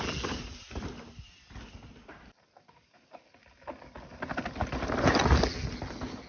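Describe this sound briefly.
Mountain bike coming down a dry dirt trail and passing close by: tyres crunching and scrabbling over loose dirt, with rattling clicks from the bike.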